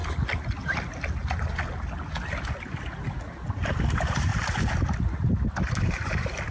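River water running past a gravel shore, with wind rumbling on the microphone and scattered small clicks and knocks; it grows louder about three and a half seconds in.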